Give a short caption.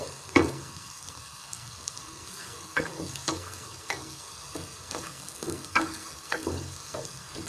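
Sliced onions frying in oil in a nonstick pot, with a steady sizzle, while a plastic ladle stirs them and knocks against the pot.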